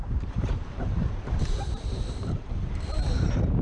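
Sailboat deck hardware ratcheting as a sheet runs through it: two buzzing ratchet runs of about a second each, halfway in and near the end, over steady wind and water rush.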